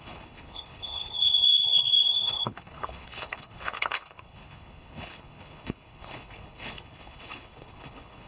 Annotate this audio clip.
furtka2,2020hawick
I recorded this while searching for farm sounds. On the recording you can hear footsteps in the grass, then the opening of the latch in the gate to the field and then further steps. This short recording was made during a sound search in the Scotish Border area of Scotland. I recorded on the Zoom H5 handy recorder, I used Superlux headphones. Sound recording on SanDisk ultra 32Gb card. Enjoy and have a great time for everyone. Best regards :)